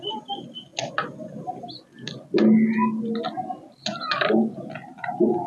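Dried corn kernels being twisted off the cob by hand and dropping into a metal tray: irregular sharp clicks, the loudest about halfway through.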